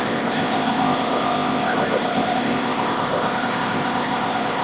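Heavy-duty CNC facing lathe running: a steady mechanical hum with a constant whine at several fixed pitches.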